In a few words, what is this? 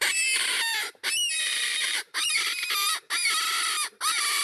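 predator call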